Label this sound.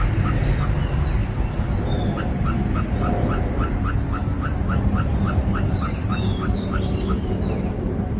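treeshrew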